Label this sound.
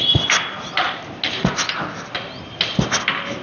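pull-up bar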